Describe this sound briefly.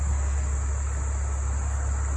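Steady chorus of crickets, a continuous high-pitched drone, over a low steady rumble.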